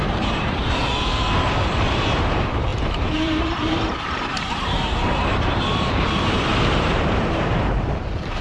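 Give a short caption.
Electric dirt bike ridden along a dirt singletrack: steady wind buffeting on the microphone and tyre rumble, with a faint motor whine that rises and falls with speed.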